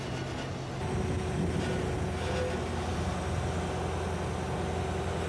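Engine of a pump-hoist service truck running steadily, picking up a little about half a second in, while the rig lowers the drop pipe and pump into the well.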